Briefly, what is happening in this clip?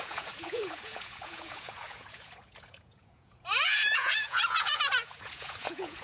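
A child's bare feet splashing and stomping through a shallow rainwater puddle on pavement, the splashes coming in uneven runs.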